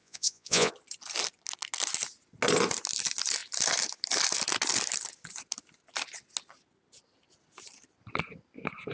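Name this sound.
card pack wrapper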